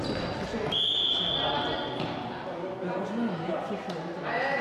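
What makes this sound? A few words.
whistle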